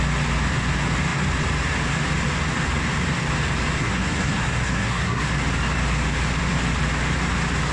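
Steady machine hum with an even hiss, unchanging throughout.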